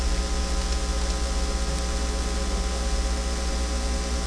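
Steady low electrical mains hum with faint hiss, unchanging throughout; no other sound.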